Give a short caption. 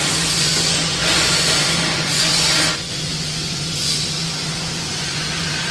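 Arc welding and metalwork on a steel-tube frame: crackling, hissing noise that shifts in strength, with tool scraping on the steel, over a steady low machine hum.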